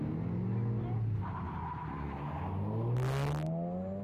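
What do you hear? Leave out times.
Cars launching from a street-race start, their engines revving hard and climbing in pitch several times with short drops between.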